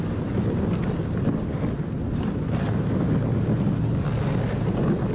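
Motodog, a small tracked snow tractor, with its engine running steadily as it tows a sled through deep snow, with a few short knocks from the track and sled.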